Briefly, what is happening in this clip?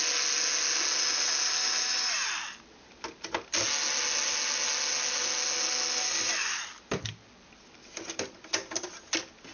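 Bosch cordless screwdriver backing out the cover screws of a TRS-80 expansion interface.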